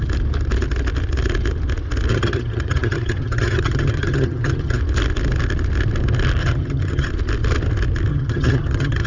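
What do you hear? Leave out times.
Rumble and rattle of a bicycle rolling over cobblestones, mixed with wind on the microphone.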